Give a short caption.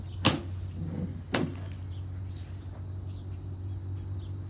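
Cardboard shipping box being handled and opened by hand.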